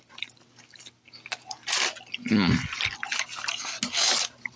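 A person biting into and chewing a crusty folded pizza, with scattered wet mouth clicks and short crunching bursts. A short, loud, low sound comes about two and a half seconds in.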